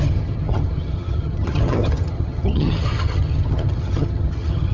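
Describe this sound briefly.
Scrap metal and bicycles clanking and rattling as they are shifted on a pickup bed, over a steady low rumble.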